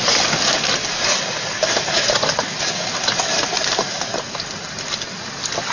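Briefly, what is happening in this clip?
Open campfire of logs and coal burning hard, with a steady hiss and many small crackles and pops.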